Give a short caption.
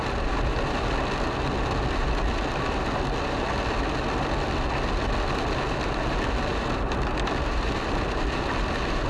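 Steady road and engine noise inside the cabin of an Isuzu MU-X driving on a rain-wet highway, with the tyres hissing on the wet road surface.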